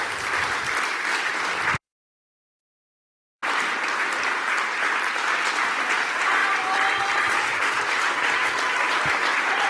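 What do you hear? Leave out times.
A hall full of people clapping steadily in a standing ovation.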